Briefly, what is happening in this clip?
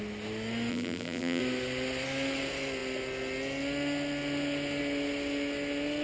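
Distant paramotor (powered paraglider) engine droning steadily overhead.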